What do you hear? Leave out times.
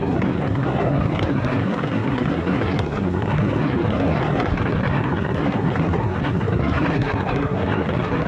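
Steady wind buffeting the microphone on a motorcycle moving at road speed, with the Bajaj Pulsar NS160's engine and tyre noise running underneath.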